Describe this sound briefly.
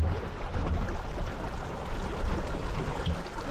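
Wind buffeting the microphone over the wash of choppy water on a small sailboat under way, with low gusty thumps.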